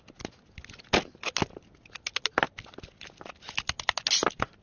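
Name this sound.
hammer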